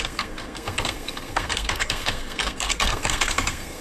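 Computer keyboard typing: a quick, irregular run of keystrokes.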